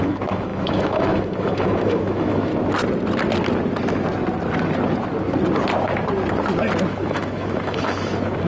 Rotterdam Marathon 2012, right after provision post. Directional mic pointing at the feet of the runners.
Charlois, The Netherlands, 15 April